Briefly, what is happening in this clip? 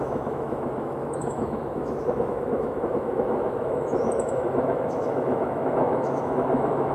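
Diesel railcar running on the line.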